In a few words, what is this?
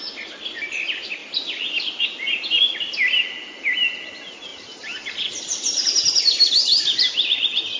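bird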